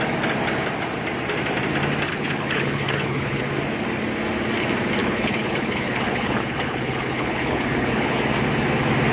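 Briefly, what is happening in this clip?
Diesel engine of a heavy-haul Iveco tractor unit running steadily as the truck moves at walking pace with its oversize load.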